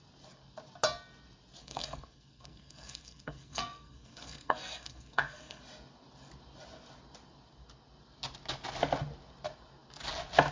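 Fresh cabbage leaves being torn and snapped apart by hand, in separate crisp crackles, with pieces dropped into a stainless steel bowl, once or twice with a brief metallic ring. Near the end a knife slices through a cabbage wedge on a wooden board.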